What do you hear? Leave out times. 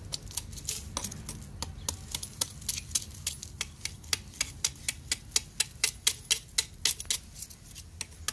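Small hammer tapping and scraping at a cement stove body, chipping out the air opening at its base.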